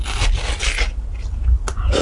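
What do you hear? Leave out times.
Metal spoon scraping and scooping through juicy watermelon flesh in a half melon, with a wet, crisp crunching.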